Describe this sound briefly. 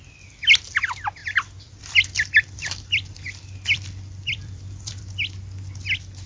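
Natal spurfowls feeding at a seed-covered wooden stump.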